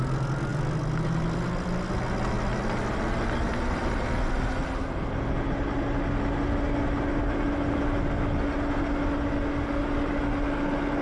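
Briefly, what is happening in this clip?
Wind and road rush from a Lyric Graffiti e-bike on the move, with a steady whine from its drive whose pitch follows road speed.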